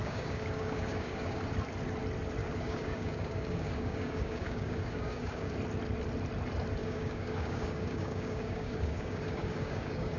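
Electric passenger boat under way: a steady low hum from its motor over the rush of water along the hull, with wind buffeting the microphone.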